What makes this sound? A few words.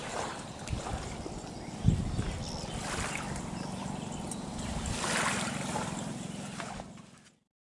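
waves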